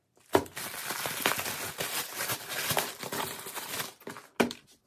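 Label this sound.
packaging bag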